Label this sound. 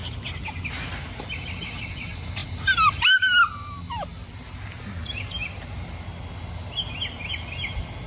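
puppy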